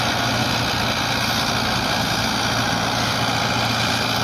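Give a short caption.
Rakovica 76 DV tractor's diesel engine running steadily while pulling a manure spreader that is throwing out manure, with a steady mechanical whine over the engine drone. It grows gradually louder.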